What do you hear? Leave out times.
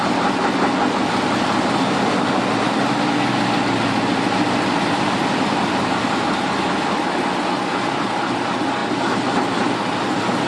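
Gardner 8L3 straight-eight diesel engine running steadily, a dense, even rapid beat of firing strokes with no change in speed.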